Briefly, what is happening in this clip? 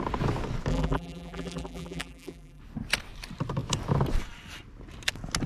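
Baitcasting reel being cranked and handled on the rod.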